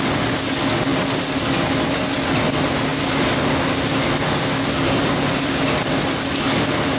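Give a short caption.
Paper bag machine running steadily: a continuous mechanical whirr with a constant hum under it.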